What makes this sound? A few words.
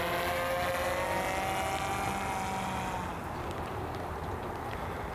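drone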